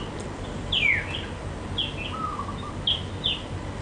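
Birds calling in the background: scattered short high chirps, one falling whistle about a second in, and a lower run of short notes about two and a half seconds in.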